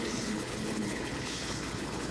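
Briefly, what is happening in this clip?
Chicken stock bubbling and sizzling around browned chicken pieces in a hot wok, a steady hiss.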